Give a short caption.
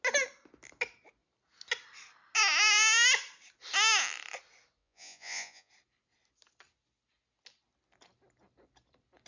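An infant's high-pitched squeals and babbling.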